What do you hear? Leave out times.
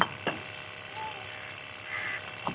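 Fired clay bricks knocking against each other as they are picked up and set down.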